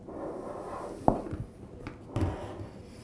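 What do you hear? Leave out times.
Clear plastic protective tube of a safety light curtain being twisted loose and slid off the sensor: sliding and rubbing noise with a few sharp clicks.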